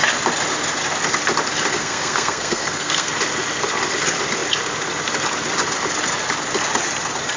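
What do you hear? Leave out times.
An engine running steadily: a fast, even low pulse under a steady hiss, with scattered light clicks on top.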